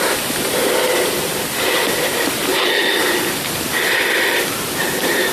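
Someone walking a leaf-covered dirt forest trail: rustling, crunching steps and breathing come as uneven bursts about once a second, with a few small clicks of twigs or leaves.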